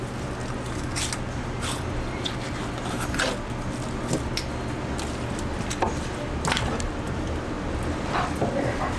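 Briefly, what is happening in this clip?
A long fish knife cutting through a large yellowtail's flesh and along its backbone, with irregular scrapes and clicks of the blade and the fish on a plastic cutting board. A steady low hum runs underneath.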